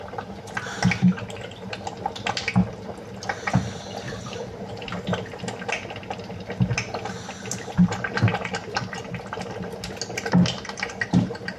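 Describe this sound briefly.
Pot of thick Nigerian tomato stew simmering, with bubbles popping at irregular intervals over a faint steady hum.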